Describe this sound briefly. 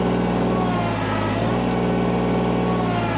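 Kubota L2501 tractor's three-cylinder diesel engine running hard under load as its front loader pushes over a tree.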